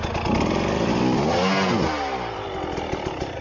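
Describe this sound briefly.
Two-stroke enduro dirt bike engines, the KTM 300 TPI among them, revving in repeated short bursts, each rev rising and falling in pitch, on a steep, slow trail climb.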